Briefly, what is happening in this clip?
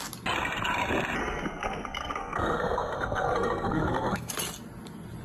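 Clear plastic bag of Lego pieces crinkling and rustling as it is handled and torn open.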